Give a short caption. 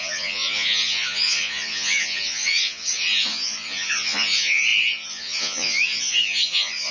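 Many caged birds chirping and squawking without pause, budgerigars among them.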